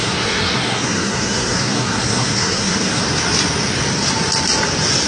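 Steady rushing street noise with hiss, like distant traffic at night. Two sharp clicks about four seconds in, and the high hiss drops away suddenly near the end.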